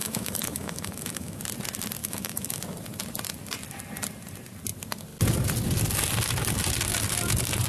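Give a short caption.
Wood fire crackling, with many sharp pops and snaps.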